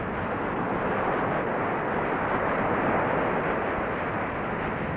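Steady rushing noise of wind and rough sea on the deck of a ship under way, with no change in level.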